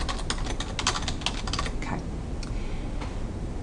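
Computer keyboard keys clicking as a word is typed: a quick run of keystrokes that stops about halfway through.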